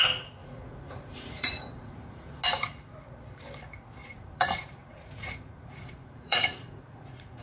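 Utensil clinking against a ceramic plate while tossing a salad: about half a dozen sharp, irregularly spaced clinks, some with a brief ring.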